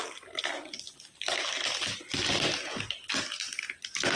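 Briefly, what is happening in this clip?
Gift packaging being crinkled and torn open by hand in irregular rustling rips.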